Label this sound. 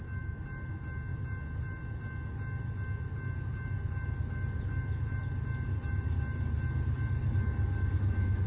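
crossing bell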